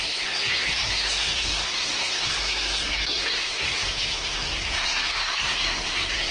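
Potato chunks deep-frying in oil in a wok at a low temperature of about 140 °C, a steady dense crackle and bubbling. A single sharp click comes a little over two and a half seconds in.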